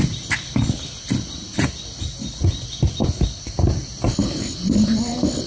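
Soft, irregular footsteps and scuffs of an adult and a small child walking on a dirt path, several steps a second. A steady high chirring of insects runs underneath and turns into an even pulsing about halfway through.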